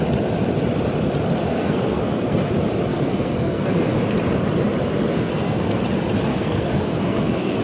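Shallow mountain stream water flowing and splashing over rocks, a steady rushing noise.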